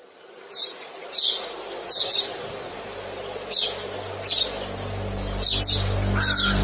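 Birds chirping in short, high, repeated calls. A low sustained drone fades in from about five seconds in and grows louder.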